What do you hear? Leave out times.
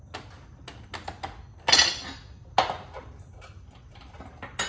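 Irregular metal clinks and clanks of hand tools and steel bolts against a steel mower deck as the deck's shouldered hub bolts are worked loose.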